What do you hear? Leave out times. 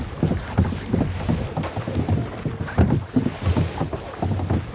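A wooden rowboat being rowed: irregular knocks of the oars working in their rowlocks and splashes of the blades in the water, with wind on the microphone.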